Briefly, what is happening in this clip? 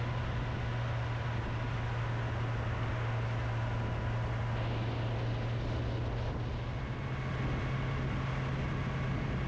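Motorcycle engine running at a steady cruise over a constant rush of wind and road noise.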